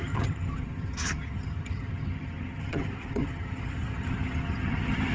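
Mercedes 190 D diesel engine idling steadily with a fine, even clatter, and a few sharp clicks over it.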